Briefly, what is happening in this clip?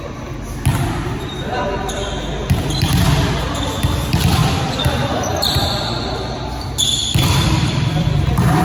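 Volleyball rally on an indoor court: a series of sharp smacks as the ball is served, passed, set and hit, echoing in the hall.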